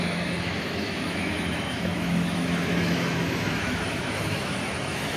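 Steady low engine drone with a hum that swells about one and a half to three seconds in.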